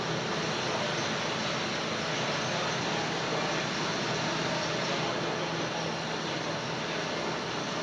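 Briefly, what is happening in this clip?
Steady, loud machinery noise of a running sawdust-fired biomass steam boiler plant: a dense constant noise with a low hum underneath and no breaks or impacts.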